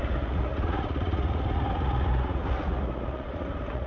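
Motorcycle engine running steadily at low speed under light throttle.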